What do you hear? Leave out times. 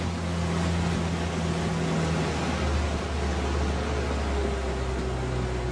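A small motor skiff's engine running steadily under way, with water and wind rushing past the hull.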